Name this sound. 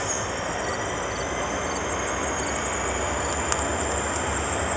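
diesel locomotive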